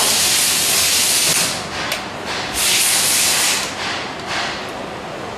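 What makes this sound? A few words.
ratchet wrench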